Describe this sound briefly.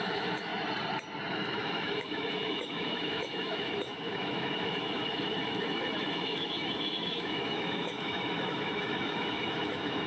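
Steady rushing roar of the stove fire under a large brass pot of milky tea at the boil, with a few sharp clinks of a metal ladle against the pot as the tea is stirred and ladled.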